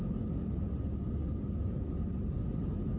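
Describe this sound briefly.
Cabin noise of a StarFlyer Airbus A320 climbing after takeoff.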